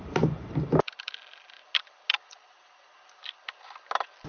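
Scattered light clicks and taps of PVC drain fittings being handled and pushed together as they are cemented.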